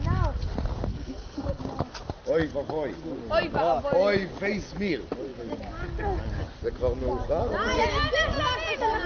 Kids not listening to their tourguide
If there is 15 cm of snow on the ground, a snow ball battle is certainly more interesting than a guided tour through Berlin... it is so cold here! but its beautiful...